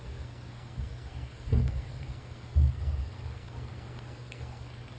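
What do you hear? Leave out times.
Soft handling noise of gloved hands and pliers working small VRO fuel-pump parts on a towel-covered table: irregular low bumps with a few slightly harder knocks, over a steady low hum.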